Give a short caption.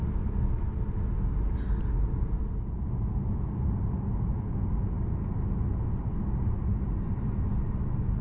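Boeing 737 MAX 8 taxiing, heard from inside the cabin: its CFM LEAP-1B engines at idle give a steady low rumble with a faint steady whine over it.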